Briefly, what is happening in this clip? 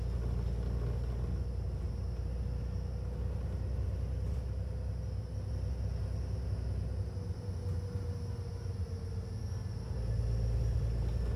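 VDL DB300 Wright Gemini 2 bus driving along, heard from inside the passenger saloon: a steady, loud engine and road rumble.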